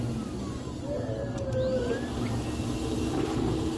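Teddy-bear stuffing machine's blower motor running with a steady hum, blowing fibre fill into a plush toy skin held on its nozzle.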